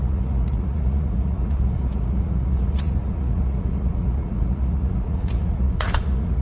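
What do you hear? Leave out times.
Steady low rumble of running machinery, with scattered sharp clicks and taps of pliers, wire and a cable lug being worked at a truck battery terminal.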